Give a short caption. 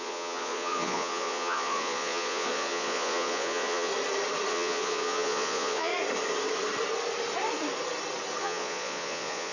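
Hair dryer running steadily, blowing on a dog to dry its coat.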